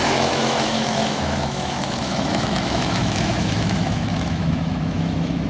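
Stock car race engines running hard as a pack of cars passes close by. The sharp upper edge of the sound drops away about four and a half seconds in as the cars pull away down the track, leaving a steady lower engine drone.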